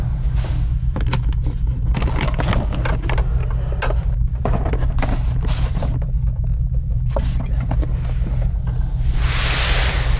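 Clicks and rattles of a red plastic toolbox being opened and its contents handled, over a steady low hum; a short hiss swells about nine and a half seconds in.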